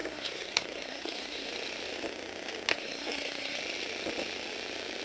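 Small electric gearbox motor (Tamiya universal gearbox) and plastic Lego gears running with a steady whirr, with two sharp clicks, about a second in and near the middle.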